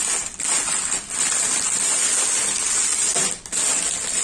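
Clear plastic packaging bag crinkling and rustling as it is handled and opened by hand, with a sharper crackle a little over three seconds in.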